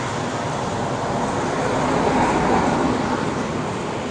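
Steady road traffic noise that swells about two seconds in and then eases off.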